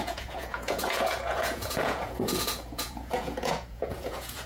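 Cardboard packaging and a fabric pouch being gathered up by hand off a wooden tabletop: a string of light knocks, taps and rustles, a few sharper ones in the middle.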